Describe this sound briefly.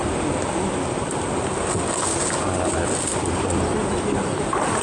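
A hooked fish splashing at the surface of a lake a few times as it is drawn toward the landing net.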